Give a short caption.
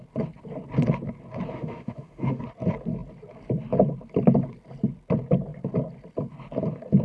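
Water slapping against the hull of a sit-on-top kayak and paddle blades dipping as it is paddled through choppy water: a constant run of short, irregular splashes.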